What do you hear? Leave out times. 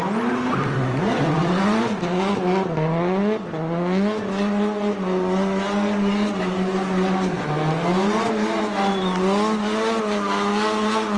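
Nissan Silvia S14 drift car with a turbocharged RB25DETT straight-six, held at high revs with the throttle worked so the engine note swings up and down, while the rear tyres spin and skid in a smoky drift.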